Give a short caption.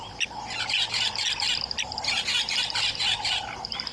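Frogs and birds calling.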